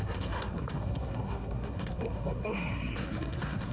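A low, steady engine hum in the background, with faint rustles and small clicks as a loaded taco is handled and picked up. A short high tone sounds about three seconds in.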